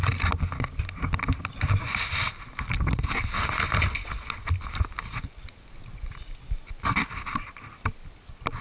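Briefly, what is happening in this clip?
Handling noise on a body-worn action camera: irregular knocks, thumps and rubbing as the wearer moves about a boat in fins.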